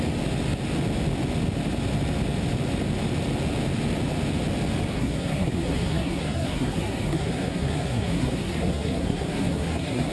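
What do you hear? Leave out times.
Mosquito powered hang-glider harness: its small two-stroke engine and propeller running steadily at cruise.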